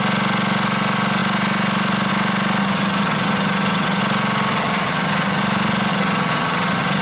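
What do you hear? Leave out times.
The small gasoline engine of an Airlessco SureStripe 3650 airless line striper running steadily at an even speed.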